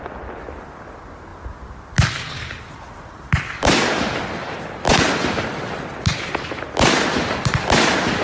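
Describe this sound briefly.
Fireworks going off in rapid succession.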